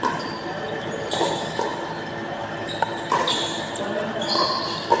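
Pickleball paddles striking a hollow plastic ball in a rally, several sharp pops a second or more apart, echoing in a large gym hall.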